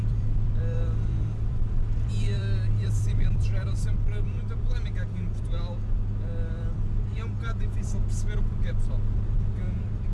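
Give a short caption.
A man talking over the steady low drone of a Nissan 100NX's engine and road noise, heard from inside the cabin while the car cruises.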